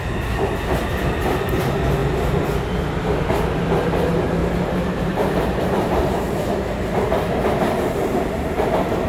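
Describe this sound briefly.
A Taipei Metro C301 electric train pulls away. Its motor whine rises in pitch as it accelerates.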